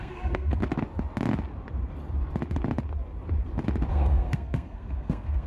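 Aerial fireworks bursting in quick, irregular succession: a string of sharp bangs and crackles over a low rumble.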